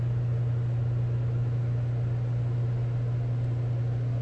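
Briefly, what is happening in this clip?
Steady low mechanical hum inside a passenger rail car, from its ventilation and onboard machinery.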